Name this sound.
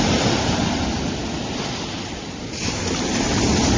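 ocean waves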